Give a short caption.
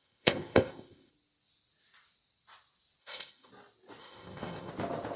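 Handling noises from assembling a benchtop band saw: scattered light knocks and clunks of metal and plastic parts.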